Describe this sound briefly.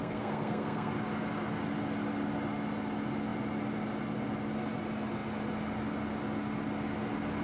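A steady engine hum.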